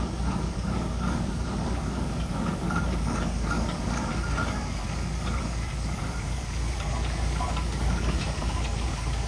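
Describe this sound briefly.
Steam traction engine running as it drives slowly along a gravel road, a steady mechanical clatter.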